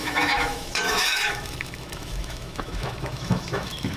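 Metal spatula scraping and tapping on a Blackstone steel flat-top griddle while hash browns and bacon sizzle. The scraping is loudest in the first second and a half, with a sharp tap about a second in; after that the sizzle carries on more quietly.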